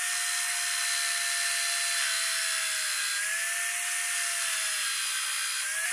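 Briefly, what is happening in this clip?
Electric drill, clamped in a jig as a makeshift wood lathe, running at steady speed with a high whine, while a hand chisel scrapes and cuts the spinning wooden wheel.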